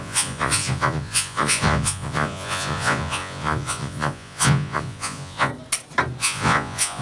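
Table tennis rally: the celluloid ball clicking sharply off the bats and the table in quick alternation, about three to four clicks a second.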